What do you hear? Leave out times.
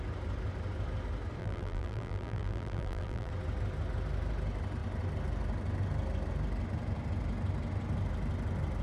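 Ford Model A roadster engine idling steadily, a low even running sound.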